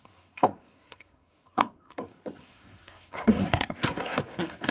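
A few scattered clicks and knocks, then a couple of seconds of rough grinding from the old water pump being turned by hand. Its shaft wobbles and its worn bearings sound bad.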